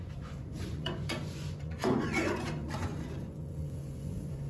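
Metal spatula clinking and scraping against the tray of a small countertop oven: a few light clicks, then one sharper clink about two seconds in, over a low steady hum.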